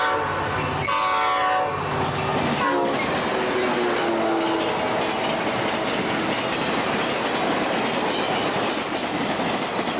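Amtrak passenger train passing at speed: the locomotive horn blows in two blasts, and its pitch drops as the locomotives go by. After that comes a steady rush of passing passenger cars with the clickety-clack of wheels over the rail joints.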